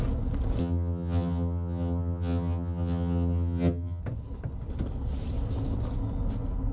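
Footsteps crunching on gravel with wind rumbling on the microphone and a steady hum underneath. Just before three and a half seconds in, the van's driver's door latch clicks and the door opens, and the rumble drops.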